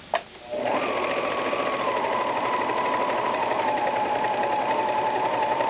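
Pfaff Hobbylock serger starting up about half a second in, after a small click, then running at a steady speed as it stitches and trims a curved fabric edge, with an even high whine.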